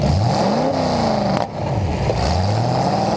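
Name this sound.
truck engine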